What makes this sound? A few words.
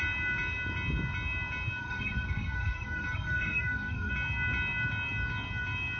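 crossing bell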